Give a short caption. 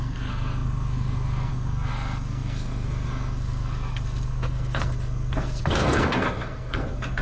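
A vehicle engine running steadily with a low hum, while pieces of scrap metal being handled and loaded knock and clank now and then.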